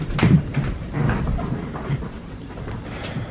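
A dog whining quietly in short spells, with a few light knocks and rustles of movement.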